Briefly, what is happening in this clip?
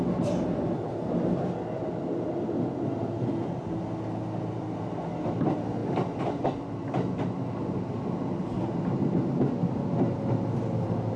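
Kintetsu 8600 series electric train with resistance-controlled DC traction motors running, heard from inside the car: a steady rumble of motors and wheels with a faint whine, and bursts of sharp clicks as the wheels cross rail joints.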